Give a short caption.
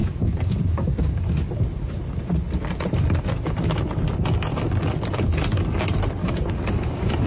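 Automatic car wash heard from inside the car: water spraying and drumming on the body and glass over a steady low rumble of the wash machinery.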